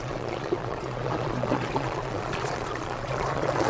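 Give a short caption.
Fast, shallow river water rushing and splashing around a wader standing in the current, with low gusts of wind noise on the microphone now and then.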